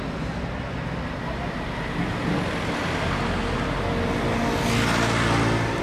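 City street traffic: a motor vehicle's engine grows louder from about one and a half seconds in and is loudest near the end as it passes close.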